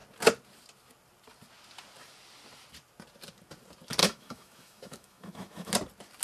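Large cardboard box holding a computer case being handled and opened by hand: a scatter of sharp knocks and taps on the cardboard, with a soft rustle about one and a half seconds in.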